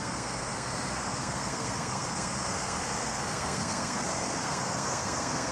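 Steady outdoor background: a high, even chorus of insects over a low, constant rumble.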